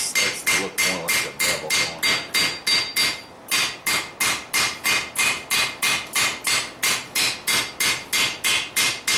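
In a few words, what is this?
hammer on anvil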